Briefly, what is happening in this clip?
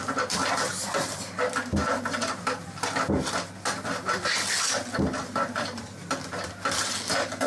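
Fresh green husks rustling and tearing as ears of sweet corn are stripped by hand over newspaper, with crackles and a few dull knocks.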